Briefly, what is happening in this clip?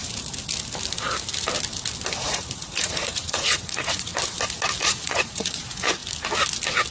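Boiled macaroni frying in a hot metal tray over a wood fire: a steady sizzling hiss.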